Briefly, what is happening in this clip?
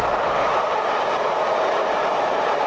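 Southern Railway Merchant Navy class Pacific steam locomotive 35028 Clan Line passing at speed with a train of Pullman coaches.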